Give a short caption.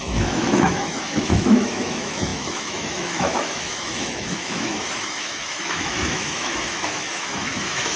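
Baby elephant splashing and rolling in an inflatable paddling pool: a steady rush of sloshing water with irregular heavy thumps.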